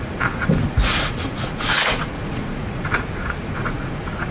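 Pen writing on paper: faint scratching strokes, with one louder, longer stroke about two seconds in.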